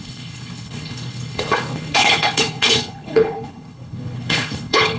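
Metal spoon scraping and clanking against a steel pot as fried egg is stirred into cooked daal, several strikes ringing briefly, over a light steady sizzle.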